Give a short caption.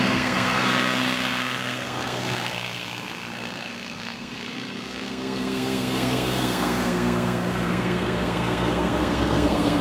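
Road traffic.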